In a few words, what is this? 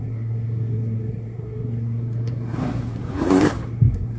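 string trimmer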